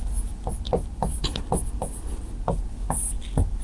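A pen writing on a board: short, quiet scratches and taps at an uneven pace as a word is written out by hand.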